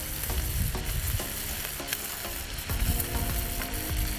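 Bacon frying hot and fast on a Blackstone propane flat-top griddle at 450–500 degrees: a loud, dense sizzle with sharp crackling pops of spitting fat. A low rumble runs underneath, swelling about a second in and again near the end.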